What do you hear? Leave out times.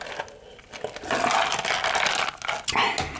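Ice cubes clinking and rattling in a clear plastic cup as it is tipped up to drink.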